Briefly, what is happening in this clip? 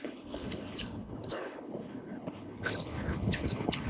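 Otters giving short, high-pitched chirps in quick clusters, each chirp falling in pitch, over soft rustling of bedding.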